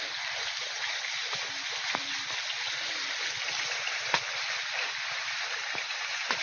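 Irrigation water pumped through a pipe flowing into a maize field: a steady rush of running water that cuts off abruptly about six and a half seconds in.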